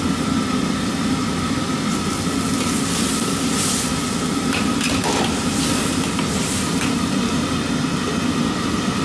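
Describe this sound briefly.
Steady noise of a gas wok burner under a large wok, with vegetables sizzling as they are stir-fried and a few sharp scrapes and clacks of a metal ladle and spatula against the wok.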